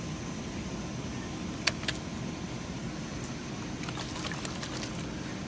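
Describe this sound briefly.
Steady low hum of grocery-store refrigeration and ventilation. A few light clicks and taps come as a plastic juice bottle is lifted off the chilled shelf and handled.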